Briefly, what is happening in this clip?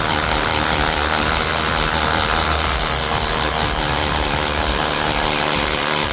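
Tool n Tool GTC-HD18V 18 V cordless hammer drill running steadily without a break as it bores into a concrete paving block, its motor very hot under the long load.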